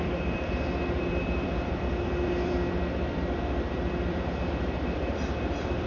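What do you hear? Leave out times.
MBTA commuter rail train of bilevel coaches running alongside the platform.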